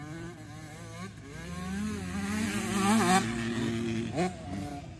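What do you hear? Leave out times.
Dirt bike engines revving hard as they ride the track, the pitch climbing and dropping again and again with throttle and gear changes.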